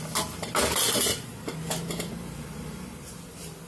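Steel kitchenware clattering: a few sharp clinks, a loud cluster of clatter about a second in, then a few lighter knocks.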